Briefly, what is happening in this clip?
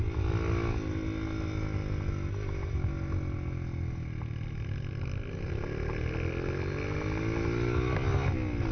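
Supermoto motorcycle engine heard from the bike itself, revving up and dropping back again and again. The pitch climbs as it accelerates out of corners and falls sharply on shifts and when the throttle closes for the next turn.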